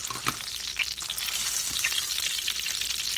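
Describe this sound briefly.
Sausage grease sizzling in a stainless steel frying pan, with scattered clicks and scrapes of a metal spoon against the pan as the slices are lifted out.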